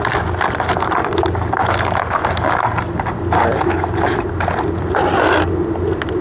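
Cardboard packaging being handled as earphones are worked free of a small box and its folding insert: irregular scraping, crinkling and light taps, with a longer rustle near the end.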